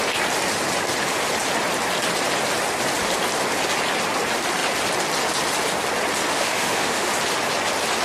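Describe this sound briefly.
Steady rain falling, an even soft hiss with scattered individual drop taps.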